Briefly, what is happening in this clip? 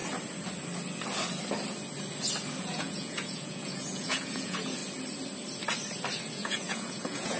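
Kittens pawing and clawing at a cardboard box: scattered light scratches and clicks of claws on cardboard.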